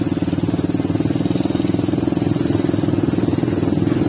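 Motorcycle engine running steadily at an even speed.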